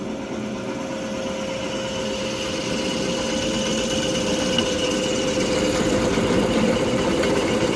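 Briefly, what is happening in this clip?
Drill press running, its bit boring into a crankshaft counterweight to take weight off for balancing a 383 small-block Chev stroker. The motor and cutting sound.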